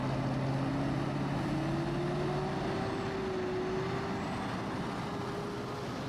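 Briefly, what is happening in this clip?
Diesel engine of a Mercedes-Benz heavy-haulage tractor unit running under load as it hauls an 800-tonne transformer transport slowly past.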